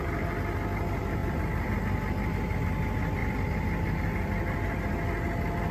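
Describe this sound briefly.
An M1167 Humvee's turbodiesel V8 idling steadily, heard from inside the cab.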